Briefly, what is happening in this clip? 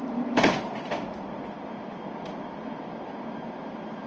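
Inside a local electric train pulling away from a station and accelerating.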